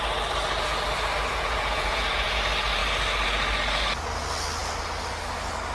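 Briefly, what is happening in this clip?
Union Pacific rotary snowplow train clearing deep snow: the diesel locomotives give a steady low rumble under the loud hiss of snow being thrown by the rotary blades.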